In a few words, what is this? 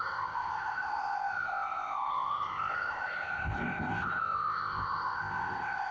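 police siren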